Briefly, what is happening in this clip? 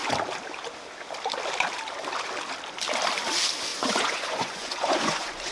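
Water splashing irregularly, with many short sharp splashes over a steady rush of moving water.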